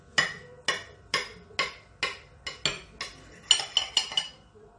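Knife sawing down through a stack of pancakes, the metal blade and fork clicking against a ceramic plate about twice a second, each click ringing briefly, with a quicker run of clicks near the end.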